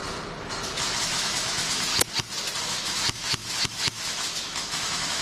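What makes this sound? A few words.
airsoft gun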